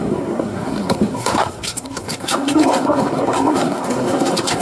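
Trading cards being handled on a wooden table: a series of short clicks, taps and rustles as cards are picked up and moved, the loudest about one and a half seconds in. A soft, low wavering sound sits underneath in the middle of the stretch.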